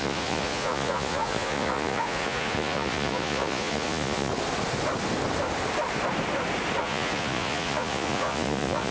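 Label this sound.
ocean waves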